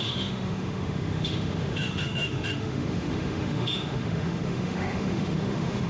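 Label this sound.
car horn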